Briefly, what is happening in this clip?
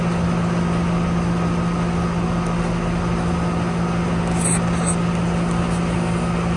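Steady low machine hum, such as room air conditioning, holding one constant low tone.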